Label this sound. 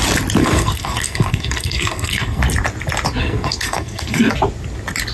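dog chewing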